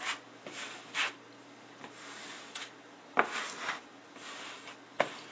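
Hand-held squeegee wiped firmly over a vinyl sticker's application tape on a flat board: a string of short, irregular scraping swipes with a few sharper ticks, pressing the wet-applied sticker down and pushing water and air bubbles out from under it.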